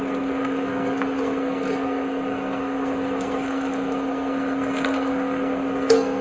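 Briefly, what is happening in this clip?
Hot tea poured from a steel saucepan through a steel strainer into ceramic mugs, with a few sharp metal-on-ceramic clinks.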